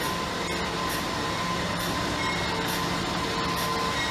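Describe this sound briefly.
NR class diesel-electric locomotive running slowly towards the carriages with a steady engine hum, growing a little louder as it draws nearer.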